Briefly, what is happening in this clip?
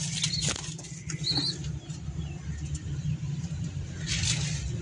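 Pigeons flapping their wings in several brief, sharp flurries and cooing, over a steady low hum, with a few faint high chirps.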